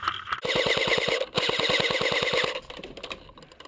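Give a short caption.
Airsoft guns firing on full auto: fast mechanical rattling in long bursts over a low motor hum.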